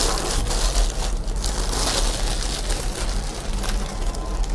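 Thin clear plastic sleeve crinkling and rustling as it is pulled off a flat metal award plaque. The crinkling stops near the end.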